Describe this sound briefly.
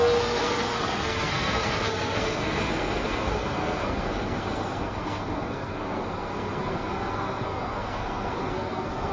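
JR East 205 series electric train arriving at a platform and braking to a stop.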